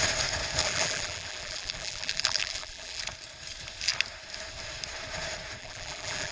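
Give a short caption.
Wind and water rushing around a Hobie Adventure Island sailing kayak driven through wind chop in Force 7–8 gusts: a steady crackling hiss of spray and splashing.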